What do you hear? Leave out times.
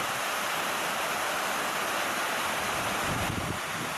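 Steady rushing of an artificial waterfall cascading over a rock wall into a pool.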